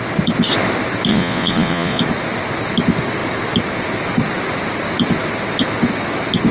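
About ten faint, irregularly spaced computer mouse clicks, each a short tick with a soft thud, over near silence.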